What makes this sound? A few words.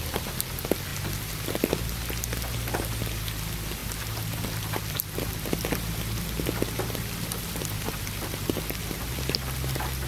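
rain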